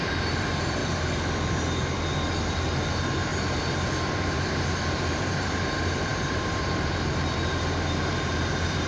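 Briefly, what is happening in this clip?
Non-slip aluminium rod breakdown (wire-drawing) machine running at working speed: a loud, steady mechanical roar with constant whining tones over it.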